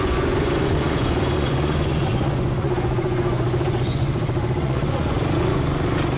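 Motorcycle engine running steadily while being ridden, with a short high-pitched beep near the end.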